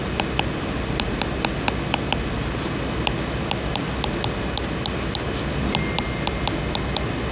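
Stylus tapping on an iPad's glass screen during handwriting: quick, irregular clicks in small clusters, with a pause of about a second near the middle.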